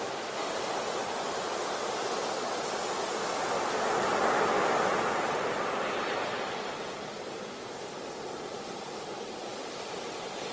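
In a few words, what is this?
ocean waves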